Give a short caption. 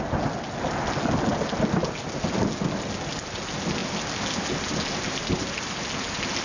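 Steady rain throughout.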